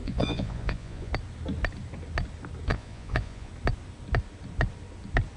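Steady, clock-like ticking, about two sharp ticks a second, with a short beep just after the start.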